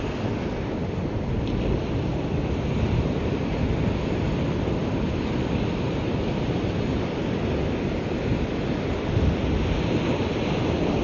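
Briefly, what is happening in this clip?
Ocean surf breaking and washing over the shallows in a steady wash of noise, with wind buffeting the microphone.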